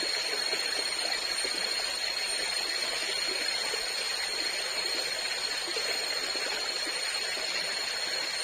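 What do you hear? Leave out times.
Steady rush of a nearby forest stream, with insects keeping up thin, high, unbroken tones over it.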